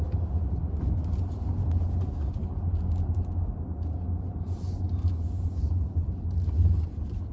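Steady low rumble of a car heard from inside its cabin: engine and road noise, with no other distinct event standing out.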